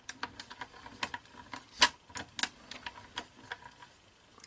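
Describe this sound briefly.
Manual die-cutting machine being hand-cranked, rolling a die and felt between cutting plates through its rollers.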